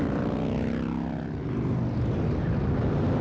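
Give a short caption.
A column of motorcycles, mostly V-twin cruisers, riding past one after another, their engines rumbling loudly. The pitch of each bike's engine drops as it goes by.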